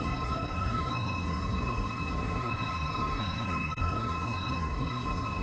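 Loud, steady engine-room machinery noise from the ship's hyper-mist water-mist firefighting system running and spraying over the main engine: a low rumble with several steady high whines. There is one brief click about three and a half seconds in.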